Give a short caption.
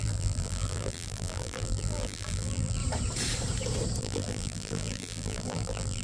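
Farmyard poultry calling, with many short clicks and taps scattered throughout.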